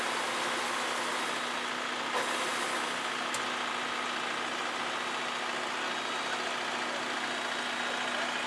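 Combine harvester running steadily under power, a constant mechanical noise with a steady low hum, while grain is discharged through its unloading spout.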